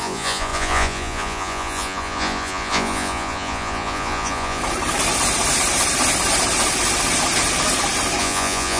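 Swaraj 744 FE tractor's diesel engine running steadily, driving a paddy-cleaning machine whose shaking sieve rattles with a few clicks. About halfway through, a steady high hiss joins as paddy pours through the machine.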